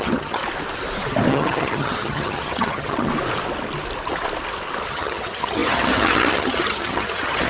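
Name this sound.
kayak paddle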